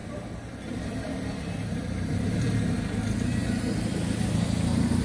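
Low rumble growing steadily louder as vehicles approach the closed level crossing: an ICM intercity train drawing near and a car coming up the road.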